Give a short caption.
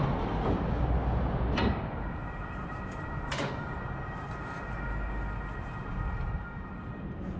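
Metal scaffolding clanking as someone climbs it: three sharp knocks of hands or shoes on the poles.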